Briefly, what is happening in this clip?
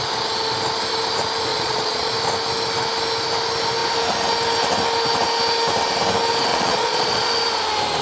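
Moulinex electric hand mixer running steadily, its beaters whisking egg whites with a pinch of salt into stiff peaks in a glass bowl.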